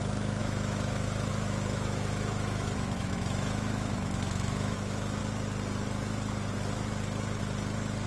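Yard Machines push mower's small single-cylinder engine running steadily with no load, its speed wavering briefly midway. It is being left to run to burn off residual oil and fuel from a crankcase that was overfilled, which the owner blames on a carburettor float not shutting off the fuel.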